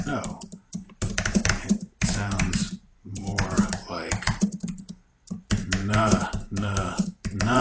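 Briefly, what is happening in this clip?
Typing on a computer keyboard in quick bursts of key clicks.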